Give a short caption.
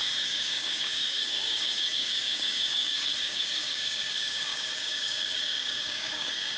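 Steady chorus of insects, a continuous shrill high-pitched drone with a weaker, lower band beneath it, and a few faint ticks here and there.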